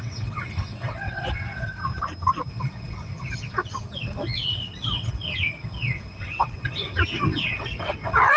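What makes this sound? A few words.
chicken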